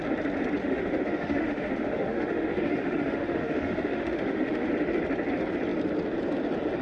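Steady running noise of a large-scale model train rolling along its track, heard from a camera riding on the train: an even rumble with no distinct pitch.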